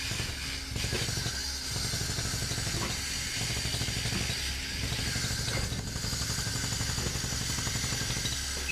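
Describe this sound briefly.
Mini excavator's diesel engine running steadily under load as it lifts a cut concrete pile head up off its reinforcing bars.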